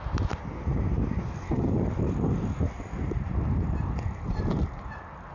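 Wind buffeting a phone microphone during a bicycle ride: an uneven, gusting rumble that swells in the middle and eases off near the end, with two sharp clicks near the start.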